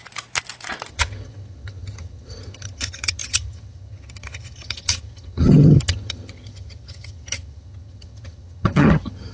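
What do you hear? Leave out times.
Hand tools and small metal burner parts clicking, snipping and scraping at irregular intervals while a butane stove burner is taken apart.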